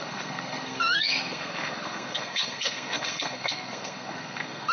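Baby macaque crying: two short, rising, squealing calls about four seconds apart, with a few short sharp clicks in between.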